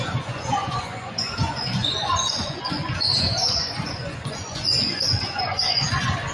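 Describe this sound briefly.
Several basketballs dribbled on a hardwood gym floor during warm-ups, their bounces overlapping irregularly in a large echoing hall, with short high sneaker squeaks among them.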